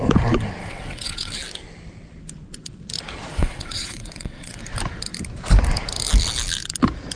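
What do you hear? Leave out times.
Spinning fishing reel being cranked in against a hooked fish, its gears and handle giving an irregular clicking, ratcheting rasp, with a few louder knocks of handling along the way.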